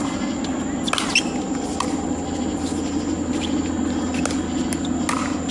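Pickleball rally: paddles striking a hard plastic ball with sharp, irregular pops, about seven over a few seconds.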